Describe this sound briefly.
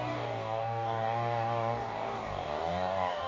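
Two-stroke petrol chainsaw running at high throttle while cutting into a jackfruit log, its engine pitch wavering up and down as the chain takes and eases off the load.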